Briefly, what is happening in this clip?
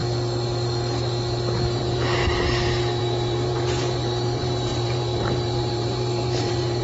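A steady electrical hum, with several pitches held together, from a small motor-driven appliance.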